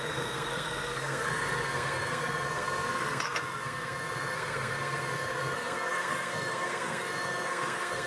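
Electric hand mixer running steadily, its twin wire beaters whisking eggs and sugar in a glass bowl; the pitch of its whine steps up a little just over a second in. A single sharp click sounds about three and a half seconds in.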